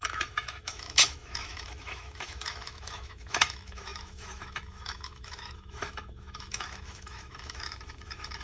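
Metal handle sections of a SUPROCK folding survival shovel clinking and scraping as they are fitted and screwed onto the shovel blade, with two sharper metal knocks, one about half a second in and another a few seconds later.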